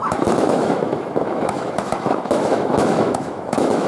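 Fireworks going off: irregular sharp bangs, several a second, over a continuous dense hiss.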